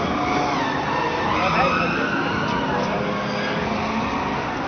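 Drift cars on track: engines running with squealing tyres, a dense noise with wavering tones that stays at a steady level.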